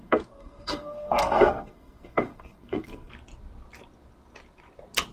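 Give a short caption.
Metal spoon and fork scraping and tapping across a wooden plate, gathering up the last scraps of food in a string of short scrapes.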